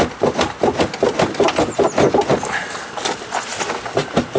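Rapid, irregular hollow knocking and rattling, about four to five knocks a second, thinning out around three seconds in and picking up again near the end: a Land Rover Discovery 3's plastic rear bumper being jiggled to free it from its clips.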